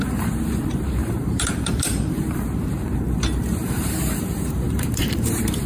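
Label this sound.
hex key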